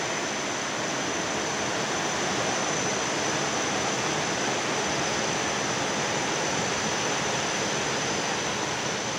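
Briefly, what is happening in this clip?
Woodland ambience.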